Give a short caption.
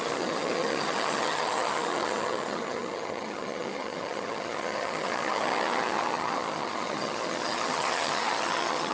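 Southern multiple-unit passenger train approaching and running past close by the platform.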